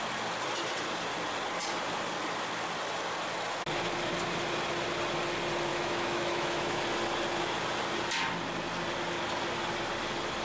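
Steady rushing noise of electric fans blowing across the open wood fires. After a break about three and a half seconds in, a steady motor hum joins it, and a brief scrape follows near the end.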